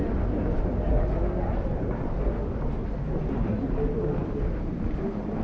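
Outdoor street ambience: a steady low rumble with faint voices of people nearby.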